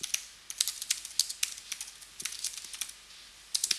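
Typing on a computer keyboard: quick runs of key clicks with brief pauses between them.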